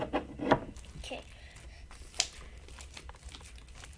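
Handling sounds from slime and plastic: sharp clicks and crinkling as a hand works in a tub of slime, with a short bit of voice in the first second.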